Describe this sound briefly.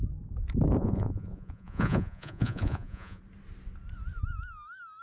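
Wind rumbling on the microphone, broken by several loud splashes and knocks from the water and kayak.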